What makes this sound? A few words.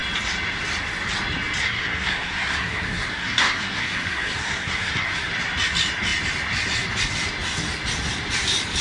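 freight train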